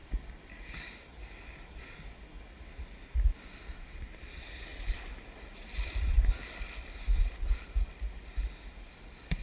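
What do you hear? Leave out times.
Shallow river water sloshing and splashing around a wading angler, with frequent irregular low thumps of bumping on the camera housing.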